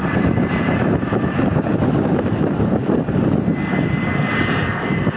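Airbus A320's twin jet engines running loud on the runway during its landing roll-out, a crackling rumble with a thin steady whine above it. The noise grows louder right at the start.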